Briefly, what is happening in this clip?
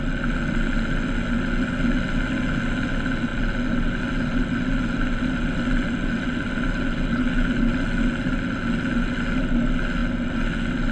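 MB trac 1000 tractor's diesel engine running steadily under load, powering the JF 9500 manure spreader it tows through the PTO while the spreader throws out manure.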